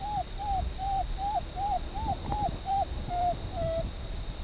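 Predator call sounding a repeated distress cry to lure a coyote, about three notes a second, each note rising then falling. The cries stop about four seconds in.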